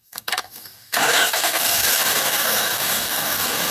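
A 2005 Honda Odyssey's V6 engine is started about a second in after a few light clicks, cranks briefly, catches and settles into a steady idle. No power steering pump whine is heard now that the pinched power steering hose has been replaced.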